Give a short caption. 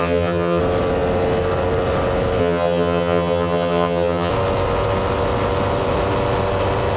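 Underbone racing motorcycle's single-cylinder engine at full throttle in a drag run, heard from a camera mounted on the bike. Its note climbs and drops back at each of about five upshifts.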